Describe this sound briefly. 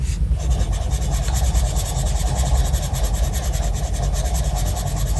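Coloured pencil shading lightly on paper, a soft scratching of the pencil lead.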